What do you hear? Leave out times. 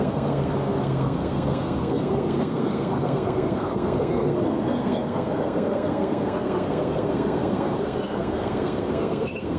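Freight train's tank cars and covered hoppers rolling past close by: a steady rumble and clatter of steel wheels on the rails.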